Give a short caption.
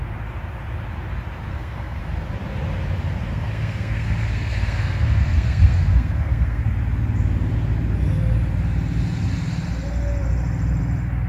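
Motor traffic passing on a nearby road.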